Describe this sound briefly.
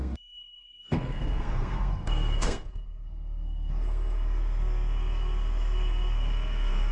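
Military cargo truck's diesel engine running while driving. Inside the cab it is a heavy low drone with a steady high whine; after an abrupt change it is heard from outside the truck as it travels along the road.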